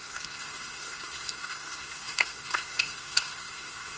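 Spices and chopped tomato sizzling in hot oil in a metal kadai, a steady frying hiss. In the second half, several sharp clicks of a metal spatula scraping and knocking against the pan as the masala is stirred.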